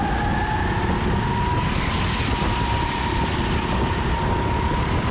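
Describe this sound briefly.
Go-kart engine at racing speed.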